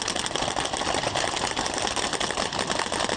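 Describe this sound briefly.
Paintball markers firing rapidly, a dense, continuous string of sharp pops from many guns at once.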